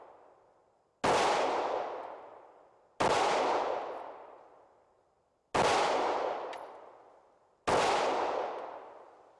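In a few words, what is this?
pistol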